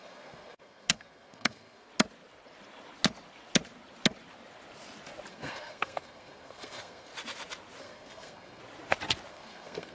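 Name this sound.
knife chopping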